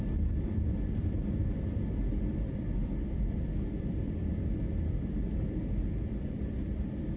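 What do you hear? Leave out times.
Airliner engines at takeoff power heard from inside the cabin.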